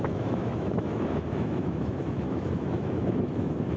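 Wind buffeting the microphone while travelling along a road on a vehicle, a steady low rumble with the vehicle's running noise underneath.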